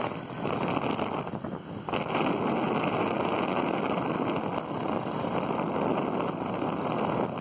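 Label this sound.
motorcycle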